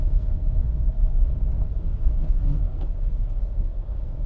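Steady low rumble of a car driving at low speed, heard from inside the cabin: road and engine noise with a faint steady hum.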